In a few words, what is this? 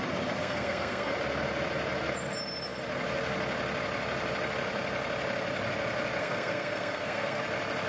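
truck engine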